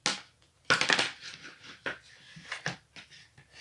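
Handling noise of microphone gear, a small mic on a tripod stand and its cable, being picked up and moved: a sharp click about a quarter second in, a cluster of rattling clatter around a second in, then lighter scattered ticks and rustles.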